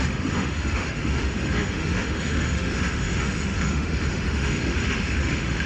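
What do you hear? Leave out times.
Freight train wagons rolling past over a level crossing.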